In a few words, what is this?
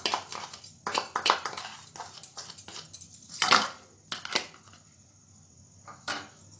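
kitchen utensil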